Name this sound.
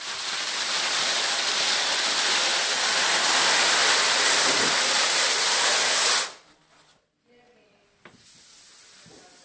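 paper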